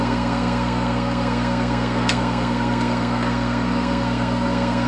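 Monarch 10EE lathe running during warm-up, with a steady, even hum and a faint higher steady tone. There is one light click about two seconds in.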